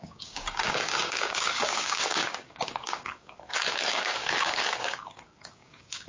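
Crinkling and crunching of a crisp packet being handled, in two bursts of about two seconds each.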